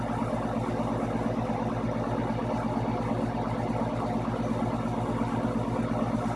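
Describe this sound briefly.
Steady low motor hum, even in level throughout.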